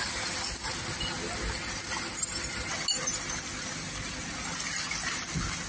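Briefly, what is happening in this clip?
Refuse lorry running, with scattered clicks and knocks of recycling tumbling out of its raised tailgate.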